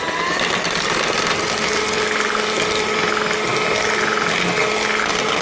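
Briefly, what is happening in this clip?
Electric hand mixer running steadily as its beaters whip thick cake batter in a bowl, with frequent light clicks of the beaters against the bowl.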